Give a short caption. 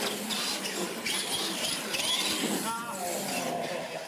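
Radio-controlled monster trucks racing across a hard floor, their motors whining up and down in pitch over tyre and drivetrain noise.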